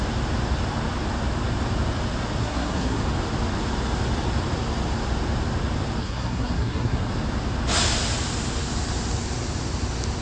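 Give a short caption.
Optare Solo midibus heard from inside its cabin: the engine runs steadily while stationary.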